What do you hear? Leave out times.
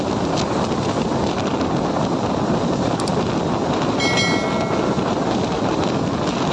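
Passenger train running at speed, heard from an open coach doorway: a steady rushing noise of the wheels on the track mixed with wind buffeting the microphone.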